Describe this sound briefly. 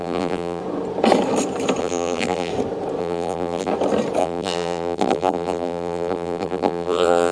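Sewer inspection camera's push cable and camera head being handled and coiled back into the reel: irregular scrapes, knocks and rattles.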